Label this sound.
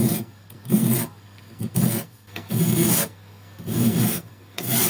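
metal file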